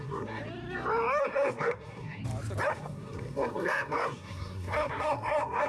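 A small dog yapping and barking in three quick, rapid-fire bursts of high, wavering calls. It is still not settled on the leash despite its training.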